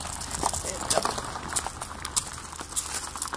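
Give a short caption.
Hooves of a horse being led at a walk, stepping off grass onto a tarmac road: an irregular run of sharp clip-clops.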